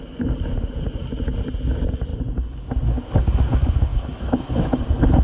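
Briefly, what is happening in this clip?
Whitewater rapids rushing and churning around an inflatable raft, with heavy wind buffeting on the microphone.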